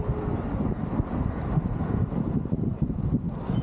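Street traffic at a roadside: motor vehicles running past, among them a light delivery truck that is passing close by near the end, a steady low rumble.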